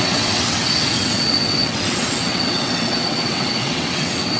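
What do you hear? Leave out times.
Eastbound BNSF double-stack intermodal freight train rolling past, its wheels squealing in thin, high tones that come and go on the curve over the steady rumble of the cars.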